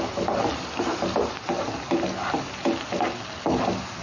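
Spatula stirring calamari rings, peas and onion frying in oil in a pan: short scraping strokes about three a second over a steady sizzle.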